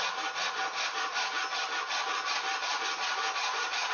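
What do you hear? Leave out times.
Thin-bladed hand saw cutting off the protruding ends of a stool's round wooden stretchers flush with the legs, in four runs of quick, even strokes with short pauses between them.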